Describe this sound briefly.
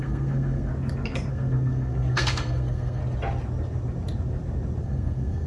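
Espresso crema being tasted from a spoon.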